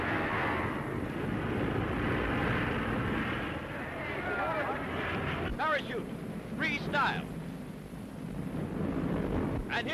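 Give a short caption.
Piston engines of a formation of propeller-driven military planes droning overhead in a loud, continuous roar, the pitch sliding up and down as they pass.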